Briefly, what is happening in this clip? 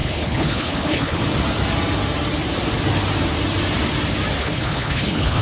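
Steady machinery noise of a CNC machining workshop, a constant hiss over a low hum.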